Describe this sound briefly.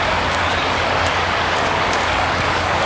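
Steady outdoor hiss during a wet snowfall, with faint scattered ticks of wet snow pattering on branches and surfaces.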